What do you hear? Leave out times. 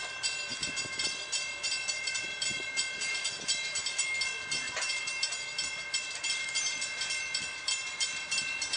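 Amtrak GE P42DC Genesis locomotive blowing its horn as it approaches with a passenger train.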